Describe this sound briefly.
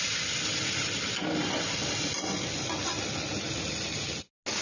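Sliced okra and potato sizzling as they fry in an uncovered steel kadhai, nearly done, stirred with a spatula that scrapes and knocks against the pan.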